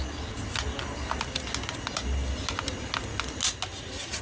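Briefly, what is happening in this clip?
A small hard-plastic toy figure being handled: scattered light clicks and taps of fingers and its slide switch on the plastic.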